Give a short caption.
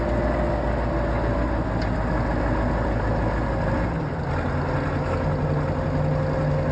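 Diesel engine of a Kirovets K-700 tractor running steadily while its crane holds a seeder aloft.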